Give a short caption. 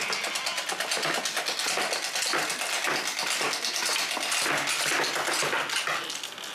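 A door handle and latch clicking as the door is opened.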